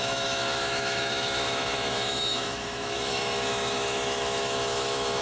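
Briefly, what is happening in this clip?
Table saw with a 3/4-inch stacked dado blade running and cutting a deep stop dado slowly through dense wood.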